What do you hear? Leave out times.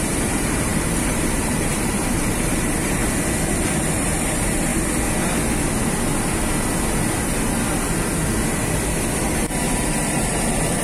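Steady, loud rumble of a car ferry under way, heard on its open deck: the ship's engines mixed with wind on the microphone.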